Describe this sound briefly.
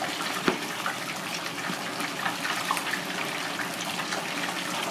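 Whole flour-dusted fish deep-frying in hot oil.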